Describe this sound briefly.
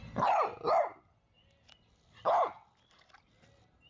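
A Boston terrier pawing and splashing the water in a plastic kiddie pool.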